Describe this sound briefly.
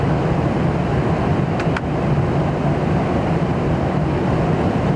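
Steady low drone of an airliner cabin in cruise: jet engine and airflow noise, even and unbroken.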